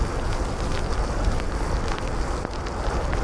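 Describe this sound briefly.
Wind buffeting the microphone along with bicycle tyres hissing over wet pavement during a ride in the rain.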